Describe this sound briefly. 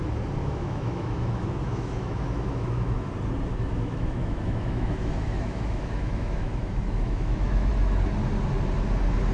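Scania R450 truck on the move: its 13-litre inline-six diesel gives a steady, deep rumble under continuous road noise.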